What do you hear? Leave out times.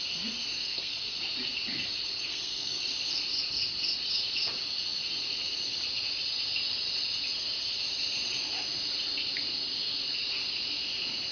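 Night insects, crickets by the sound of it, trilling steadily in a high, continuous chorus.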